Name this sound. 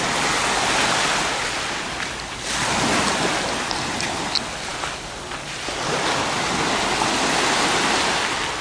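waves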